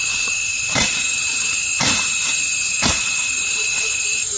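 Insects droning in a steady high tone that breaks off briefly near the end, with three sharp clicks about a second apart.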